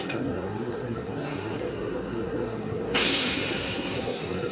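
Steady rumble of the M7 railcar under way. About three seconds in, the stainless-steel toilet's flush gives a loud hiss of a second and a half, cut off by a sharp clunk at the end.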